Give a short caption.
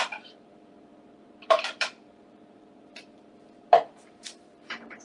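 Kitchen utensils and crockery clinking and knocking against plates and a pan in short clusters.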